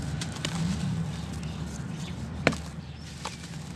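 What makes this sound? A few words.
crumbling cement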